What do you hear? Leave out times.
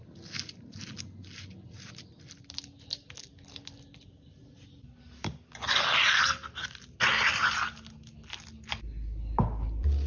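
Guacamole being mixed in a stone molcajete, a run of short wet squishing sounds.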